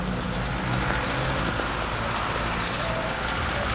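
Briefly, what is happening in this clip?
Steady hum of road traffic with a low rumble, no single vehicle standing out.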